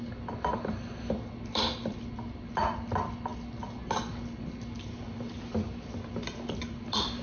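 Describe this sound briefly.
A metal spoon clinking and scraping against a stainless steel bowl while stew and rice are scooped and eaten. The clicks come scattered, some ringing briefly.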